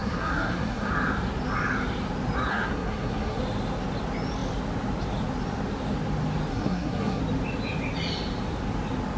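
A bird calls five times in a row, evenly spaced about two-thirds of a second apart, just after a sharp click; fainter, higher bird calls come and go through the rest, with a small cluster near the end, over a steady background noise.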